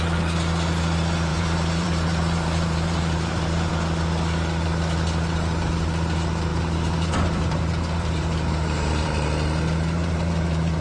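Tractor engine running steadily while it drives a New Holland round baler, with a single short knock about two-thirds of the way through. Near the end the sound cuts to a different tractor engine chugging in even beats.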